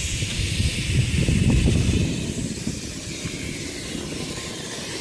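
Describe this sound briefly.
Wind buffeting the microphone of a phone carried on a moving bicycle.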